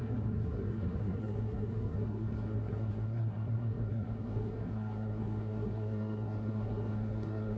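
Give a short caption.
Cabin noise of an Airbus A330-300's Rolls-Royce Trent 700 engines at takeoff power as the airliner leaves the runway and climbs.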